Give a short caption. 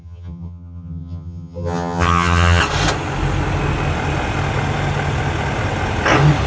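Clicks and knocks of a driver getting into the cab of a 2024 Chevrolet Silverado 2500 HD ZR2 Bison.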